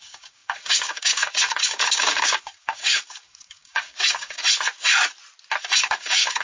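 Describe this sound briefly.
Metal bench hand plane shaving wood in rapid short strokes, trimming glued-in blocks that stand proud of the surface down flush.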